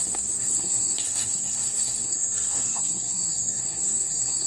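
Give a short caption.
Steady high-pitched insect chorus from the surrounding forest, with scattered short clicks and rustles of movement on the bank.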